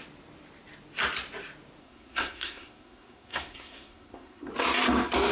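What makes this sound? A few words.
vegetable chopper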